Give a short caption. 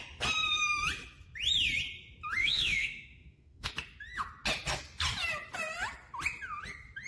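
Rose-ringed (Indian ringneck) parakeet calling: a rapid series of short, squeaky calls that slide up and down in pitch.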